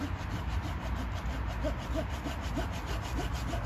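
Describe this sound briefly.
Hand saw cutting a V-notch into a wooden pole in quick, steady back-and-forth strokes.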